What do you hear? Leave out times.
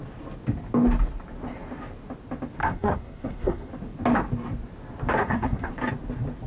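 Irregular knocks, taps and rubbing of a plastic freshwater hose being hauled up out of a floor hatch and handled.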